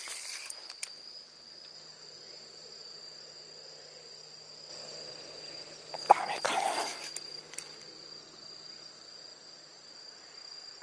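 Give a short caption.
Insects chirring steadily in a high, unbroken drone.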